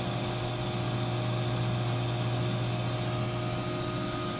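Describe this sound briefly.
Steady low machine hum of background equipment, with a few faint steady higher tones and no sweep or test tone.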